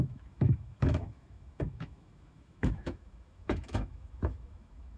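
An irregular series of about a dozen knocks and thuds, several coming in quick pairs, over about five seconds.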